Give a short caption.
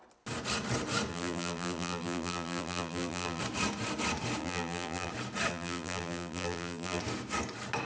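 Hand saw cutting through the wooden handle end and wedge sticking out of an axe head's eye, in quick, even strokes.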